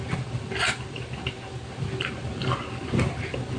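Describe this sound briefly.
A man chewing food and making mouth noises: irregular wet smacks and small crunches.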